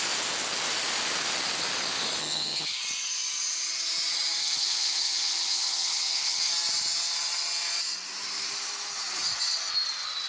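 Handheld electric stone-cutting saw (marble cutter) cutting a granite slab with a loud, harsh grinding. About three seconds in, the grinding stops and the motor runs on with a steady whine. The whine drops in level and changes near the end, with a few knocks.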